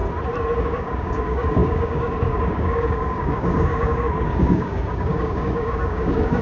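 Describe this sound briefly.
Seoul Subway Line 8 train car in motion: wind whistling through the car as a steady buzzing tone that wavers slightly, over a low rumble of the wheels on the track, with a few short knocks.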